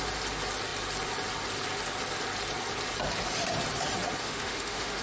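Chicken sizzling in frying pans on a gas hob, a steady hiss, with two light knocks a little past halfway.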